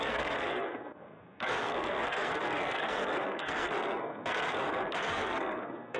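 Rapid handgun fire so loud that the recording is overloaded into near-continuous distorted crackle, in several stretches that stop and restart abruptly.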